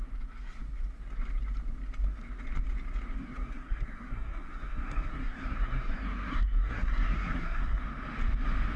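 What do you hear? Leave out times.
Mountain bike riding fast down a rough dirt trail: steady wind rumble on the action camera's microphone over the rattle of tyres and frame on the ground.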